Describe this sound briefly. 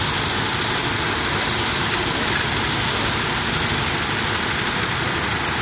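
Small vintage tractor engine running steadily, with an even, unbroken rumble and rush of noise.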